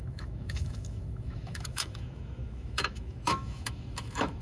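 Several sharp metallic clicks and clinks at uneven intervals, the loudest about three and a half seconds in, over a steady low background rumble.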